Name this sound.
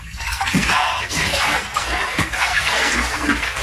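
water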